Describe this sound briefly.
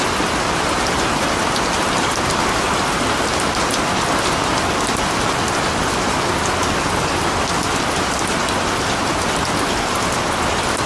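Gentle, steady rain: an even hiss with scattered sharp drop ticks throughout.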